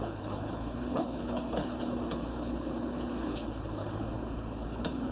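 Tracked excavator's diesel engine running steadily while it demolishes brickwork, with a few sharp knocks and clatters of rubble; the clearest knocks come about a second in and near the end.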